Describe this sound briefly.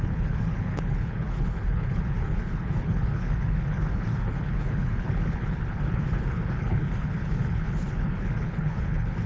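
Road noise heard inside a car cruising at highway speed.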